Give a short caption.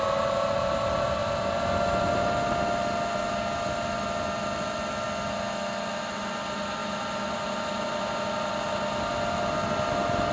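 Small drone's electric motors and propellers whining steadily in flight. The pitch wavers and dips briefly a few times.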